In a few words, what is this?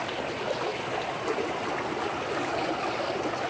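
creek water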